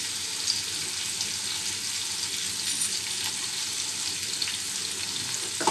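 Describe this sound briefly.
Star fruit slices frying in oil in a nonstick pan, a steady sizzle.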